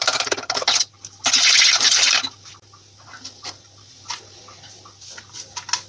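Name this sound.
cutlery in pot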